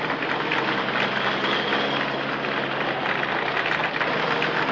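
Loud, dense city traffic: many vehicle engines running together, cutting in abruptly just before.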